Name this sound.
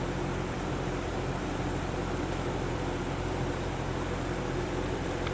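hammer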